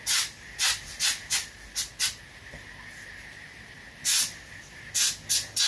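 Small scissors snipping the lace of a lace-front wig along the hairline. There are about ten short, crisp snips: a quick run of six, a pause of about two seconds, then four more.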